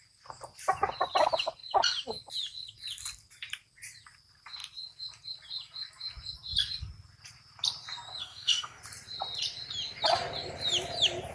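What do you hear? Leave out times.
Domestic hen clucking in short, intermittent calls, with a thin, steady high-pitched tone behind them.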